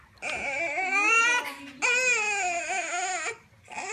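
A one-week-old baby crying during its bath: two long, wavering wails, the first starting about half a second in and the second right after it, breaking off shortly before the end.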